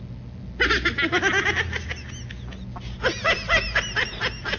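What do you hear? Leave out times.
People laughing.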